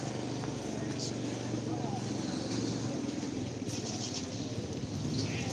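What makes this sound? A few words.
crowd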